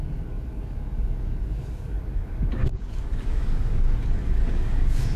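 Car engine and road rumble heard from inside the car's cabin, low and steady, with one loud sharp thump about two and a half seconds in.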